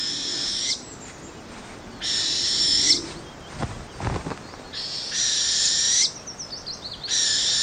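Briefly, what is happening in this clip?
Northern hawk owl fledglings begging for food.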